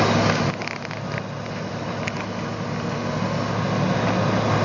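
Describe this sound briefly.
John Deere 230LC excavator's diesel engine running steadily under load as its bucket crushes a small wooden shed, wood creaking and splintering, with a handful of sharp cracks as boards break.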